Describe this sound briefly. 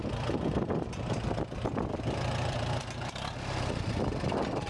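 1954 Farmall Super M-TA tractor's four-cylinder engine running steadily, with an even low exhaust beat.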